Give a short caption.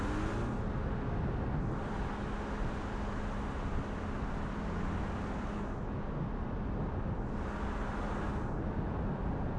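Car driving, heard from an action camera mounted on the hood with wind-reduction audio: steady road and wind noise under a steady engine hum.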